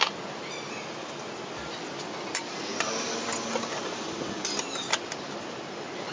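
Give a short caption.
Metal handling.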